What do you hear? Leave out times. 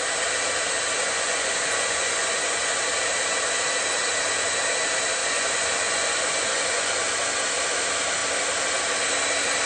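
Handheld hair dryer blowing steadily at full power as a heavy load on a 1500 W pure sine wave inverter, drawing about 1,370 watts, with the inverter's cooling fans running under the load.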